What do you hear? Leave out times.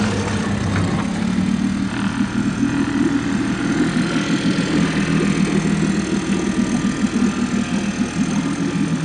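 2008 Mercury 8 hp four-stroke twin-cylinder outboard running steadily in a test tub, its propeller churning the water.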